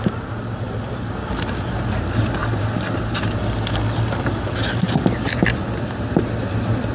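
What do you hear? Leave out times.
Camera handling noise: scraping and rubbing as a handheld camera is moved about and set down on a car's floor carpet, with several sharp knocks.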